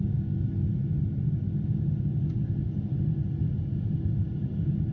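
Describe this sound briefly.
Boeing 747 jet engines heard from inside the passenger cabin during the climb after takeoff.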